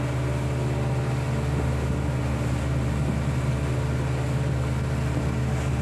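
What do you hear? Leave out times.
Mercury outboard motor running steadily at speed under tow load, over the rush of water from the hull and wake.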